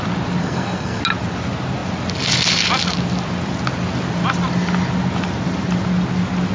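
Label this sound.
dog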